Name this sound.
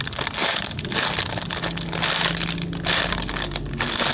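plastic packaging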